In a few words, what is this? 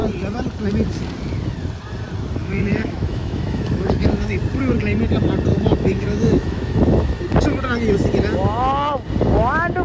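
motorcycle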